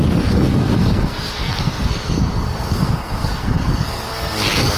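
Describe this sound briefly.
ALZRC Devil Fast 450 SDC electric RC helicopter.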